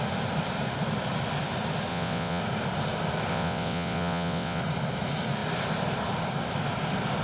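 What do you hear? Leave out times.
Westland Sea King helicopter running on the ground with its main rotor turning: its twin Rolls-Royce Gnome turboshafts give a steady high-pitched turbine whine over the engine and rotor noise.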